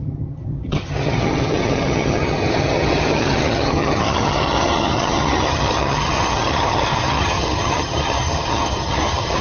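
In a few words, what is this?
torch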